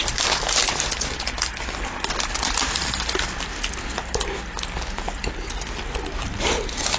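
Close-up eating sounds: chewing and mouth clicks on doner kebab wraps, with scattered crinkles of the paper wrappers as they are held and bitten.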